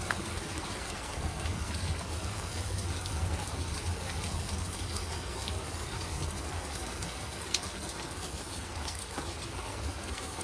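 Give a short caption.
Thunder rumbling low over a steady hiss of rain.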